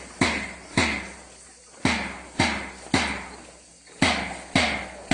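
A drum beaten in groups of three strokes about half a second apart, each group followed by a short pause, each stroke ringing out and sinking in pitch. The beat keeps time for students marching in step.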